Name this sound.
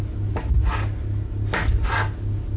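knife on board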